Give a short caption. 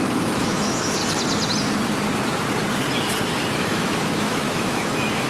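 Steady, faint outdoor background noise.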